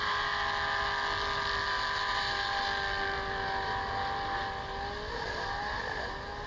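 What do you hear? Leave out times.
C6 Chevrolet Corvette V8 held at steady high revs during a burnout, with the spinning rear tyres screeching on the pavement.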